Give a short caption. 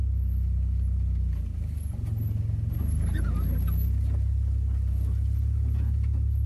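AWD Chrysler minivan running slowly over a rough dirt trail, heard inside the cabin: a steady low engine and road rumble with scattered knocks from the bumps and two brief squeaks.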